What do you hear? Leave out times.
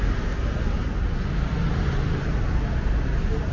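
Street ambience of buses and traffic: a steady low engine rumble with people talking in the background.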